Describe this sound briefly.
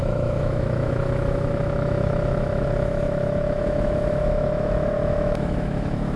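Honda Rebel 500's parallel-twin engine pulling hard under acceleration up to highway speed. Its note climbs slowly and drops sharply at each of three upshifts, over steady wind and road noise.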